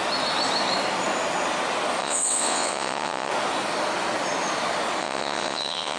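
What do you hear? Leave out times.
Steady outdoor background noise with a few short, high bird chirps scattered through it.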